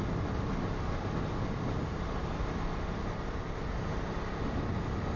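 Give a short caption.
On-board sound of a 2022 Ducati Monster's 937 cc L-twin engine pulling steadily at highway speed, under a constant rush of wind noise.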